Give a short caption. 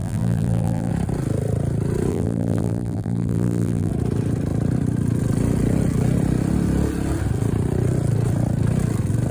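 Off-road motorcycle engine running hard on a trail ride, its note rising and falling as the throttle opens and closes.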